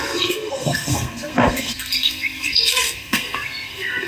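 Light handling noises with one sharp knock about one and a half seconds in and a softer one near the end, as mushrooms are moved about on a mesh drying sieve. Birds chirp faintly in the background.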